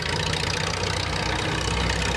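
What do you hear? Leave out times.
Vintage farm tractor engines running at low speed as tractors drive past one after another, a steady low engine note with a knocking beat.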